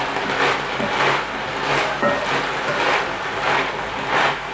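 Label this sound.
frying pan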